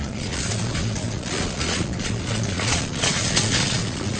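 Packaging being handled and opened: irregular rustling and crinkling scrapes, with a faint steady low hum underneath.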